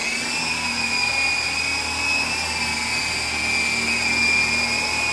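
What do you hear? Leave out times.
Small electric motor and rotors of an MJX T-10 RC toy helicopter whining in flight.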